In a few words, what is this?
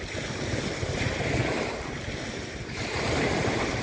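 lake waves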